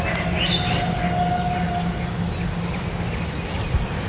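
Outdoor rural ambience at a pond: birds chirping and calling, over a steady low background hum.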